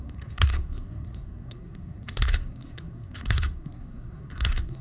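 Computer keyboard keys pressed one at a time: four distinct key strikes a second or two apart, with lighter clicks between. The keystrokes enter the 'S' (second point) option of the AutoCAD polyline arc command.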